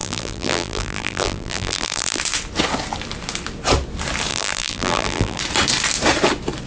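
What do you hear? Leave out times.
Snow fizz slime being stretched, folded and squeezed by hand, giving irregular crackling and popping.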